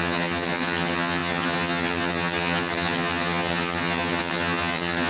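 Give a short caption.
Brooks Falls: the steady rush of water pouring over the falls.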